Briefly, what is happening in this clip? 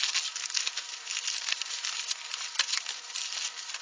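Thin plastic grocery bags crinkling and rustling as they are untied and pulled off packages: a dense, irregular run of small crackles.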